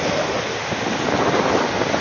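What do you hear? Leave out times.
Ocean surf washing over shoreline rocks, a steady rushing, with wind buffeting the microphone.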